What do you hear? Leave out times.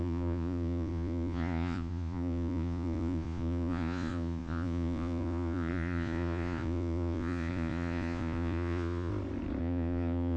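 Dual-sport motorcycle's single-cylinder engine running under way on a dirt trail, its pitch rising and falling with the throttle.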